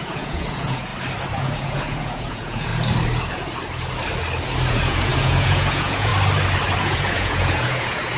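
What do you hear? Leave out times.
Heavy rain pouring down, a dense steady hiss that slowly grows louder.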